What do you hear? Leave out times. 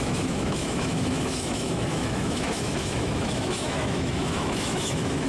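Freight train of GATX petrol tank wagons rolling past close by: a steady loud rumble of wheels on rail with continual clickety-clack over the rail joints.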